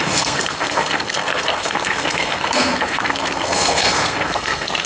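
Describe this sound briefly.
Steel pot of saag (greens) boiling on a gas stove, bubbling steadily, with occasional clinks and knocks against the pot.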